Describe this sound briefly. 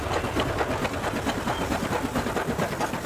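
Steam locomotive under way: a dense, steady run of exhaust chuffs and rail clatter.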